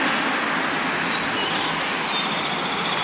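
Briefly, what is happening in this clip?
Outdoor ambience.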